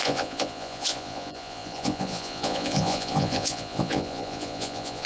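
One-handed bar clamps being put on and tightened over a glued-up pine panel: scattered sharp clicks and knocks from the clamps' trigger ratchets and bars on the wood, over a faint steady hum.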